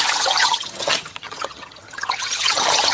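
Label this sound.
water splashing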